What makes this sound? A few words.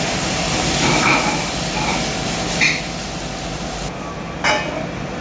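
room ambience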